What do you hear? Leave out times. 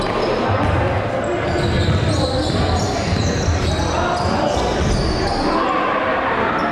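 Live basketball game sound in a reverberant gymnasium: the ball bouncing on the hardwood court amid players' voices and calls.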